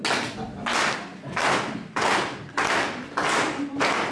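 Audience clapping together in a steady beat, about three claps every two seconds, each clap ringing out briefly in the hall.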